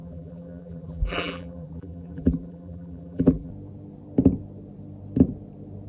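Fingers drumming on a tabletop: four quick finger rolls about a second apart, after a short sigh near the start, over a low steady room hum.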